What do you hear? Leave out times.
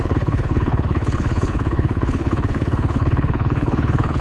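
Dirt bike engine running steadily while riding.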